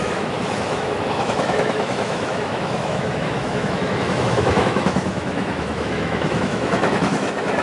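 Cars of an intermodal freight train, loaded with trailers and containers, rolling past. The sound is a loud, steady rumble of steel wheels on rail, with the clickety-clack of wheels crossing rail joints.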